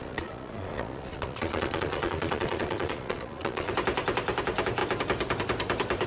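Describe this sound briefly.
Two metal spatulas chopping ice cream fast on a steel cold plate, making rolled ice cream.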